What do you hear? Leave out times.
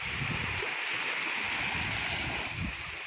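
Small waves washing onto a sandy beach, a steady hiss, with gusts of wind rumbling on the microphone.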